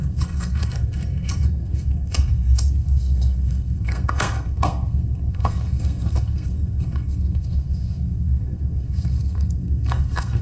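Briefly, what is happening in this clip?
Pink slime being stretched and squished by hand, giving off a run of small crackles and pops, with a few sharper clicks later on. A steady low hum runs underneath.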